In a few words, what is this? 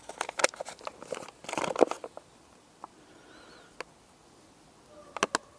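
paper bag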